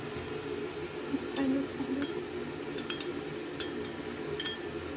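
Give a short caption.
Metal spoon stirring sauce in a ceramic bowl, clinking against the bowl's side in a scatter of irregular light clinks.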